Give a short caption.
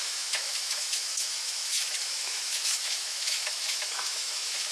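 Food frying in a pan.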